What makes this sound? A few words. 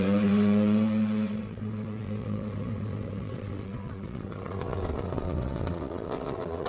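car engine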